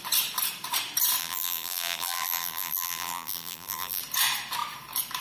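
Metal parts of an antique Lucas carbide bicycle lamp being handled near the water filler: irregular light clicks, taps and scrapes with some squeaky rubbing.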